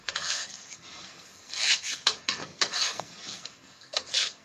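Plastic cartridge filter housing being unscrewed from its head with a filter spanner. It gives several short rubbing, scraping sounds of plastic on plastic as the housing is turned in jerks.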